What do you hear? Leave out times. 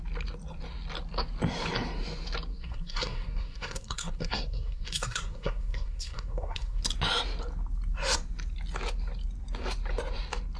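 Close-miked eating: green grapes and cured ham being bitten and chewed, with many irregular sharp crunches and wet clicks.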